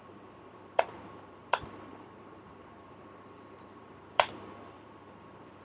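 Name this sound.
computer keyboard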